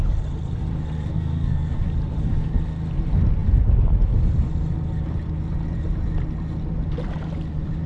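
Small tiller outboard motor idling with a steady low hum, with wind buffeting the microphone.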